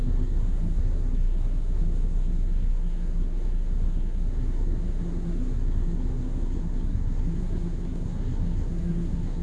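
Audi R8's 5.2-litre V10 engine idling steadily, heard from inside the cabin.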